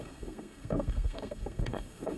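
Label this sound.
kayak paddling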